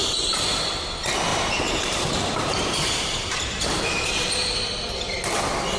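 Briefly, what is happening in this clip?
Badminton doubles rally: several sharp racket hits on the shuttlecock and short high squeaks of sneakers on the court mat.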